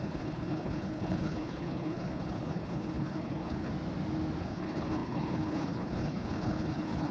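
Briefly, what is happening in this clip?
Steady noise of a bunch of track bikes circling a velodrome's wooden boards in the big hall.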